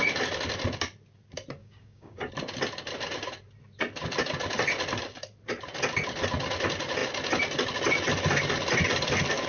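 Black straight-stitch sewing machine stitching lace trim onto fabric: a quiet, fast, even rattle of the needle mechanism in four runs, stopping briefly between them as the fabric is guided, the last run the longest.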